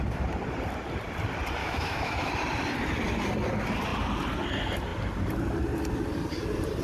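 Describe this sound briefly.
Road traffic on the street alongside: a steady rush of passing cars that swells and eases as vehicles go by.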